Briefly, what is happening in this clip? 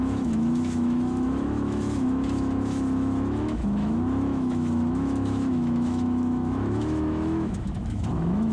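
Formula Offroad buggy's engine revving hard and unevenly, its pitch climbing and dropping again and again as the throttle is worked on a steep sandy hill climb. It is heard from inside the open cockpit.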